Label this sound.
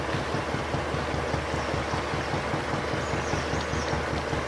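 boat engine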